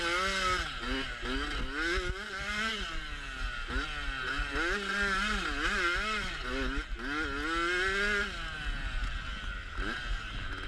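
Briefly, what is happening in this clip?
A 250 cc motocross bike's engine revving hard and dropping back over and over as the rider shifts.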